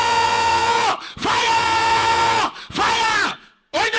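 A person's voice yelling three long, loud held cries, each about a second long and dropping in pitch as it ends.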